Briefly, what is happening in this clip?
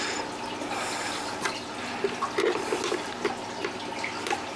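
Hand reaming tool scraping around the edge of a drilled hole in a plastic tackle-box lid, shaving it wider and knocking off burrs so a switch will fit.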